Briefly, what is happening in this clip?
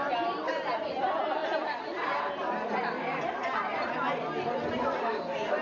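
Many people talking at once, a steady hum of overlapping conversation from a crowd.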